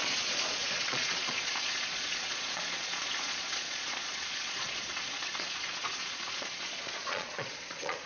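Shellfish frying in oil in a pan, a steady sizzle, stirred with a wooden spoon. A few short wooden knocks near the end as the spoons are moved.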